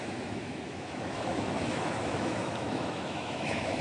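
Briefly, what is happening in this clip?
Small ocean waves breaking and washing up a sand-and-pebble shore.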